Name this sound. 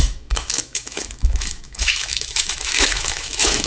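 card pack wrapper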